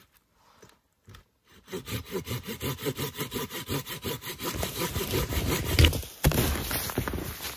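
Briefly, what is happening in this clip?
Folding hand saw cutting through a dead log in quick, even back-and-forth strokes.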